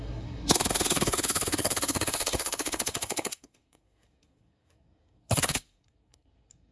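Elite Force (Umarex) green-gas blowback airsoft Glock 18C pistol firing on full auto: a rapid burst of shots lasting about three seconds that starts about half a second in, then a second brief burst about two seconds later.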